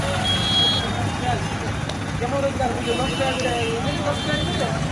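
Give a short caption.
Congested street traffic with a crowd of people talking: motorbikes and cars moving slowly, with several short horn toots.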